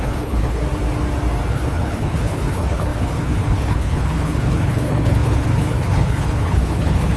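Low, steady drone of heavy engines on a car ferry's vehicle deck, swelling a little about halfway through.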